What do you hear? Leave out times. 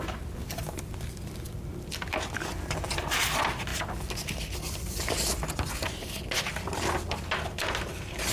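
Chalkboard being wiped with an eraser.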